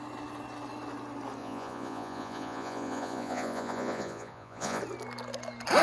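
Small electric RC speedboat's motor whining as it runs across the pond, the pitch easing down about four seconds in. Near the end the motor opens up loudly with a rising whine and a hiss of spray as the boat speeds past close by.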